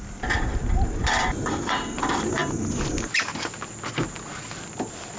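Insects drone steadily at a high pitch. For about the first three seconds a portable gas stove's burner flame rushes low while a mosquito coil is lit over it. A few sharp clicks and knocks of handling follow, the loudest about three and a half seconds in.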